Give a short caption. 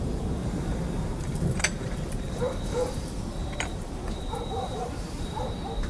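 Dogs barking in the distance in short pairs over a steady low rumble, with a few sharp clinks of glass as tea glasses are set down.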